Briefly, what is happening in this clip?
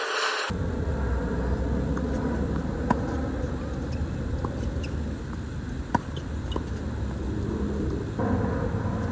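Tennis balls struck by racquets during a doubles rally.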